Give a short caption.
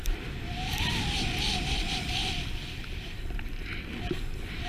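Wind rumbling on the microphone of a first-person camera as a snowboard rides fast through powder, the board hissing over the snow in long stretches. A thin wavering whistle-like tone comes and goes over the rush.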